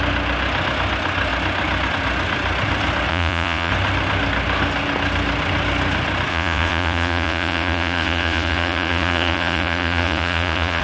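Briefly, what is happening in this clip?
Diesel engines of YuMZ EO-2621 tractor excavator-loaders running steadily while the hydraulic backhoe and front loader work.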